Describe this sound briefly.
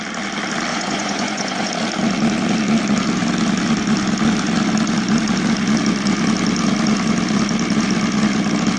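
OS Sirius 7 FR7-420 seven-cylinder four-stroke radial model-aircraft engine, converted to run on gasoline, turning a 24x10 propeller.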